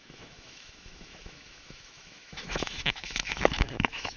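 Flowing river water, then about two and a half seconds in loud close splashing with sharp knocks and rubbing bumps on the microphone as a fish is handled in a landing net in the water.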